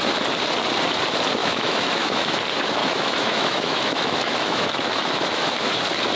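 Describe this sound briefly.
Heavy rain falling steadily on a canvas tent overhead.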